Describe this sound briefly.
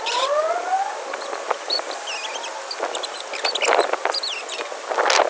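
Grass and weeds rustling and tearing as they are pulled up by hand, in short scratchy bursts.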